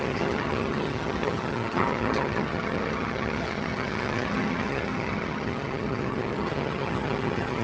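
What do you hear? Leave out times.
Diesel engines of excavators and other heavy demolition machinery running steadily, with occasional knocks.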